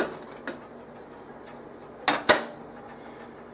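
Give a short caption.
A lidded Range Mate microwave grill pan knocking and clattering as it is set into a microwave oven.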